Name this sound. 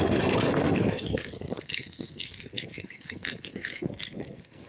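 wind noise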